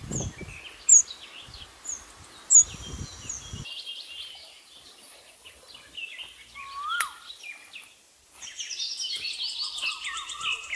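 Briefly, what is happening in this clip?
Several birds singing and chirping, many short varied calls overlapping.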